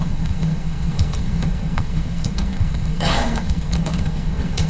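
Keystrokes on a computer keyboard: irregular clicking taps as a terminal command is typed, over a steady low hum. A short rushing noise comes a little past the middle.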